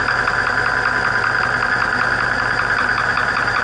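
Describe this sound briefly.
Euler's disc of polished tungsten carbide with a brass weight spinning on a glass mirror, making a steady, rapid buzz of fine even ticks as it rides on the hard, low-friction glass in its early, top-like spinning phase.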